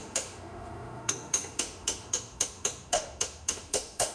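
Hammer tapping an old piston used as a seal driver, driving a new extension housing seal into the tail housing of a GM 5L40E automatic transmission: two taps, a short pause, then a steady run of about four light taps a second. About three seconds in the taps take on a deeper ring, the different sound that tells the seal has gone all the way in.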